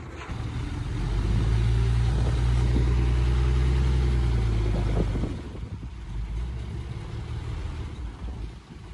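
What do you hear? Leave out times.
Heavy diesel construction machinery running.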